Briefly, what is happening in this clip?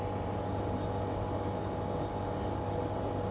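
Siemens condenser tumble dryer running.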